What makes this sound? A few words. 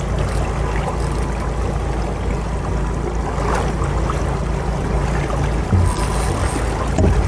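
boat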